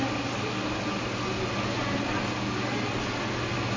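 Steady low machine hum, like ventilation or air-conditioning plant, with several constant low tones and an even hiss; faint voices murmur in the background.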